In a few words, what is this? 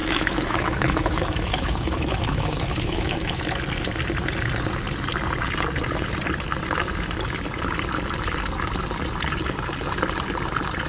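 water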